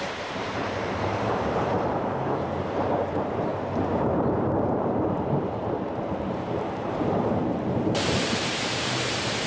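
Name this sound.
rain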